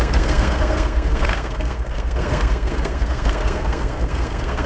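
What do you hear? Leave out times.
Vehicle cabin noise on a dirt road: a steady low rumble of the engine and the tyres on the gravel surface, with a few light knocks.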